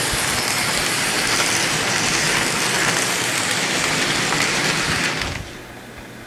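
N scale model coal train rolling along the track: a steady hiss with small ticks from the hopper wheels on the rails and the Kato ES44AC's motor, fading out about five seconds in. A faint click near the end.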